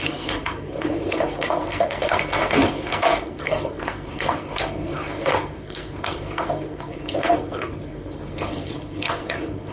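A hand squishing and working soft, wet batter in a large earthenware bowl: faint, irregular squelches and small sticky clicks, the loudest a little past two and a half seconds in.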